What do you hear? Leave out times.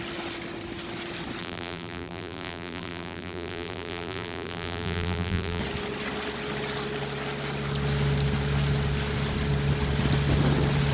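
Motorboat engine running.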